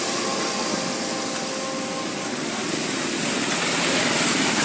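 Small motorbike engines in street traffic: two motorbikes ride away and their sound fades, then it rises again toward the end as another approaches.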